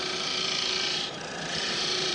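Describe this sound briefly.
Wood lathe turning a small cedar piece, a handheld turning tool cutting into it in repeated passes.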